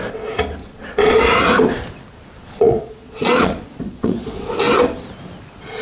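Small block plane cutting a chamfer across the end grain of a wooden board: about four short scraping strokes with pauses between them, the first and longest about a second in.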